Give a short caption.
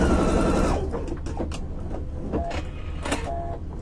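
Husqvarna Viking sewing machine stitching a seam in several short runs, its motor whine rising and falling in pitch as the speed changes. After the last run come scattered light clicks.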